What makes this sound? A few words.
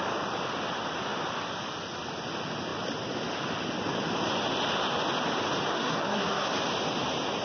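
ocean waves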